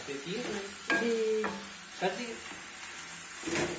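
Wooden spatula stirring and scraping chicken liver and gizzards frying in an aluminium pan over a gas flame, over a steady sizzle, with a few knocks of the spatula against the pan and a brief held tone about half a second in. This is the final bhunai, roasting the finished masala with a stir.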